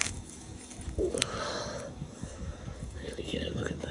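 Fingers picking and tearing leftover grass roots and dirt out of a crack in a concrete path: soft scratchy rustling, with a sharp snap just after the start and another about one and a half seconds in.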